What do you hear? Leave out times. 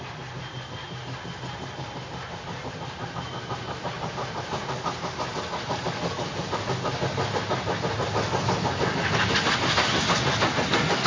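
DSB class F steam tank locomotive working a train past.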